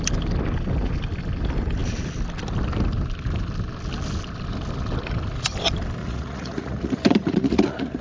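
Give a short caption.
Water lapping and splashing against a small fishing boat's hull as it trolls slowly, with wind rumbling on the microphone.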